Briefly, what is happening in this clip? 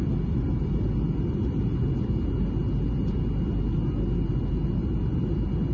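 Steady low rumble of engine and airflow noise inside a jet airliner's cabin on its approach, with a faint thin whine above it.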